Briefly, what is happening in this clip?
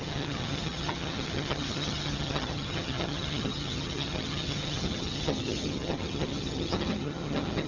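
British Rail Class 25 diesel locomotive D7659 running into the shed yard, its Sulzer diesel engine working steadily under the clatter of the wheels on the rails.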